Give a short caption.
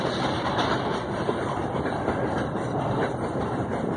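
Freight train of open iron-ore wagons rolling past at close range: a steady rumble of steel wheels on the rails with a continual clatter of wheel clicks.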